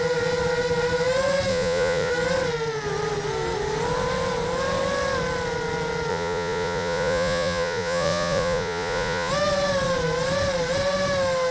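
Small electric multirotor drone's motors and propellers whining, heard from its onboard camera. The pitch holds steady, then wobbles up and down with throttle corrections, over a rushing noise.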